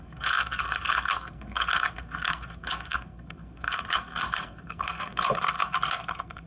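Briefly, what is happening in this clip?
Plastic 2x2 Rubik's cube being turned quickly to scramble it: bursts of fast clicking and rattling layer turns with short pauses between.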